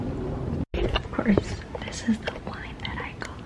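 Soft whispering voice, faint and broken up, after a sudden dropout about half a second in.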